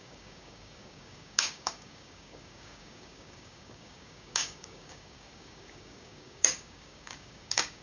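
Small plastic model-kit parts being snapped and cut off a plastic sprue: sharp, short plastic clicks, a pair about one and a half seconds in, one near the middle, then several in quicker succession near the end.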